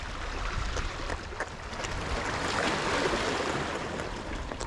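Sea water splashing and washing, swelling about two seconds in and easing off near the end.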